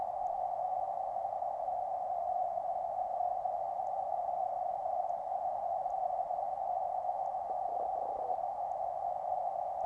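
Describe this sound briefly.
Steady, muffled rushing hiss of creek water picked up by a camera sitting underwater, even and unchanging.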